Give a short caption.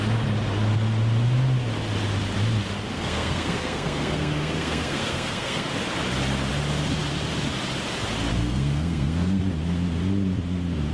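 Jeep Wrangler Rubicon JL wading through lake water. Its engine runs at low revs, the pitch rising and falling, under the steady rush and splash of water pushed aside by the tyres.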